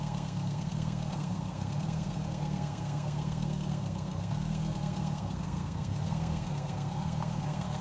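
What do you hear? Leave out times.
Volkswagen Gol G2's four-cylinder CHT engine running at idle while reverse is engaged and the clutch let out.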